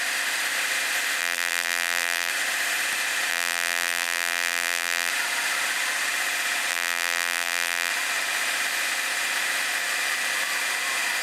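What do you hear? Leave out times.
Steady mechanical drone of a running engine, with a thin high whine held at one pitch.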